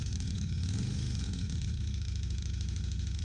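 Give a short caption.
Touring motorcycle's engine starting, heard close at the exhaust muffler.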